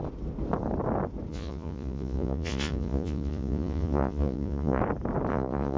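Wind buffeting the microphone on a slowly moving train, over a steady low rumble, with a few sharp clicks.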